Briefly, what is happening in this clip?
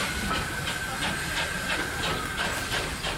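Steam-hauled passenger coaches rolling past close by.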